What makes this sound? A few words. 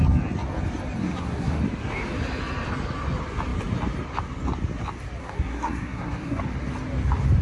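footsteps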